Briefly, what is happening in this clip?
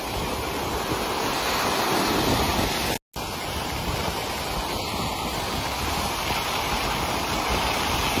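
Sea waves surging and foaming in a steady, continuous rush of surf, with wind on the microphone.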